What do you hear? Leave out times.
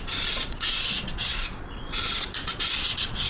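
A kitchen knife scraping the skin off a raw carrot in a long run of repeated strokes. Before that, a peach is pulled apart by hand.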